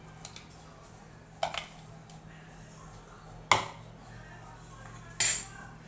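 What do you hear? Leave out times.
A spoon clinking and scraping against a glass bowl as chopped onion is spooned out onto a plate: a few light clicks.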